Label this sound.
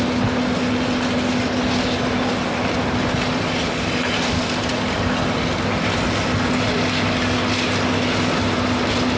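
diesel locomotive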